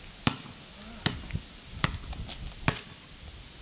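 A basketball being dribbled on a hard outdoor court: five bounces about 0.8 seconds apart, each a sharp smack.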